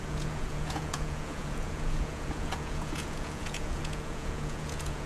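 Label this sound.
screwdriver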